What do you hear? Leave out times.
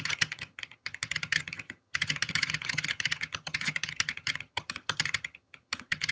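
Steady fast typing on a FancyTech Origin 65A mechanical keyboard fitted with Krytox-lubed Geon Black switches, a POM plate with Poron gasket, foam dampening and ABS keycaps.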